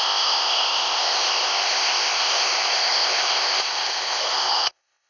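Steady FM receiver hiss from a Kenwood dual-band handheld transceiver's speaker on 145.800 MHz. It is open-squelch noise with no signal: the space station's downlink has gone quiet after the astronaut's "over". It cuts off suddenly about four and a half seconds in.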